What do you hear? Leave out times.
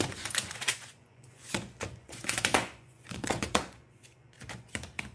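Hard plastic laptop battery packs clattering and knocking against each other and the work surface as they are picked up and shuffled by hand.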